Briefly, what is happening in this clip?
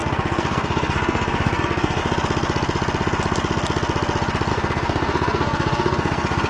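Small Motor Sich engine running at a steady speed under way, with a fast, even firing beat that holds the same pitch throughout.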